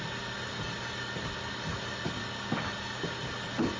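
Steady electrical hum and hiss of running clinic equipment, with a few faint ticks and one sharp knock about three and a half seconds in.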